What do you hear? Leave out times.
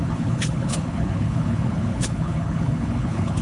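A steady low rumble runs throughout, with a few faint, sharp ticks scattered over it.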